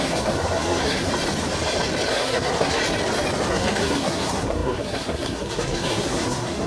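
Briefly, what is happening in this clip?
Freight train cars rolling past close by, with steel wheels rumbling and clattering on the rails.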